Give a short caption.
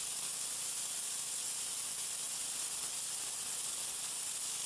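Troy-Bilt 2200 psi pressure washer spraying concrete through an oscillating tip: a steady, unbroken hiss of water spray, with a faint steady hum underneath.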